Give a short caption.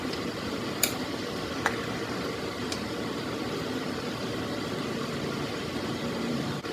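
Steady room hum with a few faint clicks and scrapes as a knife spreads mayonnaise on a slice of bread.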